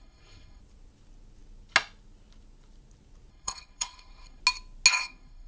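Metal spoon clinking against a white ceramic bowl while scraping out salad: one sharp tap a little over a second in, then four ringing clinks in quick succession near the end.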